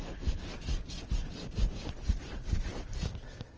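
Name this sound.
sandpaper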